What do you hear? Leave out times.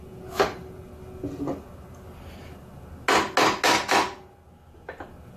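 Metal clicks and knocks from hands and a T-handle hex wrench working at the miter table of a Delta 10-inch compound miter saw. A few light knocks, one with a faint ring.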